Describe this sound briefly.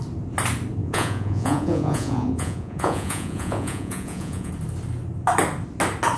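Table tennis ball clicking sharply off the table and the paddles in quick rallies, with short breaks between points.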